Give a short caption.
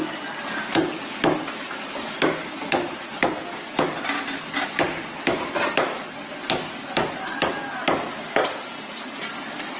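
Meat cleaver chopping roast pork on a round wooden chopping board.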